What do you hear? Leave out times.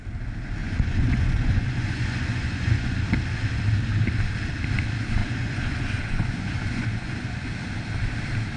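Wind buffeting the microphone.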